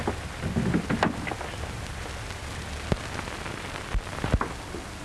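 Hiss and crackle of an old optical film soundtrack, with a few sharp clicks scattered through it, the clearest about three seconds in and twice more just after four seconds.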